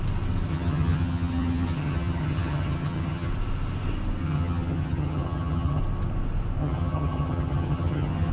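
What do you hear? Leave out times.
John Deere 6530 tractor's six-cylinder diesel engine running steadily under the load of a mounted plough, heard from inside the cab as a constant low drone.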